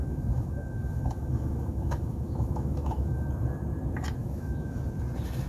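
A few faint, scattered clicks as the top drain plug is threaded by hand into a Yamaha 115 outboard's lower-unit gear case, over a steady low rumble.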